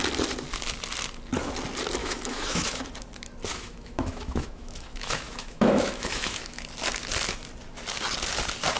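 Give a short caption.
Bubble wrap and plastic packaging crinkling and rustling as it is handled and unwrapped by hand.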